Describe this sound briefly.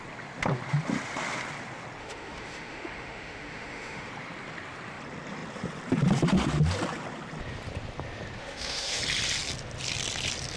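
Rocks dropped into a rushing river.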